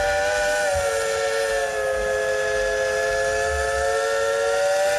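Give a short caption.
Klondike Katie, a 1943 Baldwin 2-8-2 steam locomotive, blowing its chime whistle in one very long blast of several notes sounding together, its pitch sagging and rising several times.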